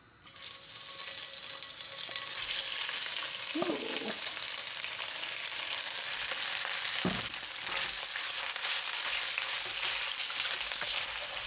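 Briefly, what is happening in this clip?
Chicken pieces sizzling in hot oil in a wok.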